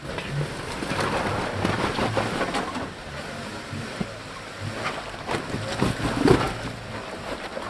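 Off-road vehicle engine running at low revs under a steady rushing noise, with scattered knocks and rattles, loudest about five and a half seconds in.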